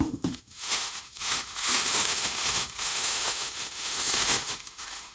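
Tissue paper crinkling and rustling as it is handled and pulled open to unwrap a small item.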